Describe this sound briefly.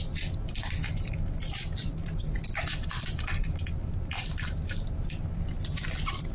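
Foil-lined wrapper of a 2019-20 Panini Court Kings basketball card pack crinkling as it is torn open and peeled back by hand, in irregular bursts of crackles.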